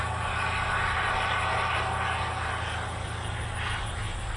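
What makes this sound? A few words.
propeller airplane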